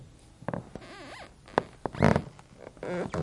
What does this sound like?
CREAKING FLOOR LOCATION 2
(RECORDER: ZoomH4nPro 2018)
(MICROPHONES: ZoomH4nPro 2018 on-board microphones)
Isolated footsteps on a very creaky wood floor in my home. Please notice the other 3 versions recorded at other locations in the same room.
I would love to know if and where you use these! Always fun to know!